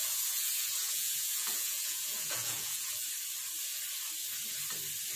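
Onion-tomato masala with spice powders sizzling in a karahi while a wooden spoon stirs and scrapes through it, the masala being fried down with a splash of water so the chilli powder doesn't burn. The sizzle eases slightly.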